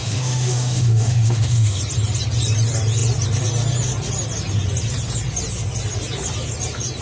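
Many small caged songbirds chirping and twittering in a dense, rapid, high-pitched chatter, over a steady low hum.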